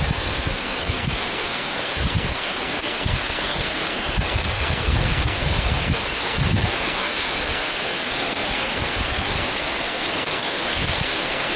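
Tree branches and leaves rustling under a climber's weight, with scattered low bumps, and a bird calling a quick series of high, down-slurred notes twice, early and again midway.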